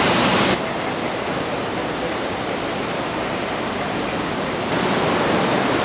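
Steady rush of flowing water, like water pouring through stone channels into a river. The noise drops abruptly to a softer, even rush just under a second in, then steps back up at about five seconds.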